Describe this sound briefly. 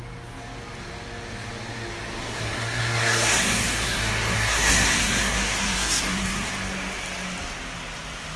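A car passing close by on a city street.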